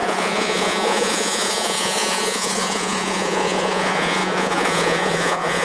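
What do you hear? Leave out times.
Bomber-class stock cars racing on a short asphalt oval, several engines running hard at once, their pitch drifting up and down as the cars pass.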